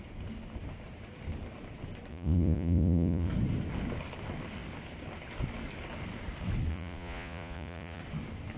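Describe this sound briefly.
Squall wind and heavy rain.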